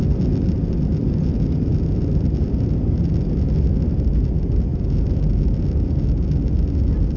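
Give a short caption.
Airbus A320's jet engines at takeoff power, heard inside the cabin as a loud, steady rumble through the takeoff run and initial climb.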